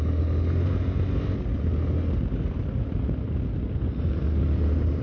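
Yamaha Ténéré 250's single-cylinder four-stroke engine running steadily under way on a dirt road, heard from on the bike, with a constant low drone.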